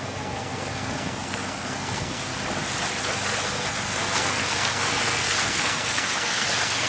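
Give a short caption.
A sailing yacht motoring with its sails furled: the auxiliary diesel engine runs steadily.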